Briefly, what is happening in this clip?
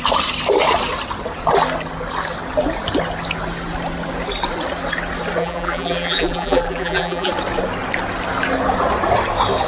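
River water trickling and flowing.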